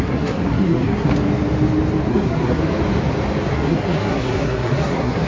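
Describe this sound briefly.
MTR M-Train electric multiple unit heard from inside the car as it sets off from a station: a steady motor and running hum.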